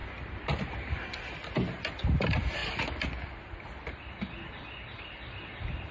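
Handling noise: a handful of sharp clicks and knocks in the first half, with a brief low rumble about two and a half seconds in, then a quiet steady background.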